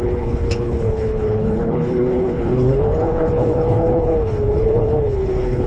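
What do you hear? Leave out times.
Side-by-side UTV engine running hard while driving over sand dunes, its pitch rising and falling with the throttle, over a steady low rumble of wind and driveline.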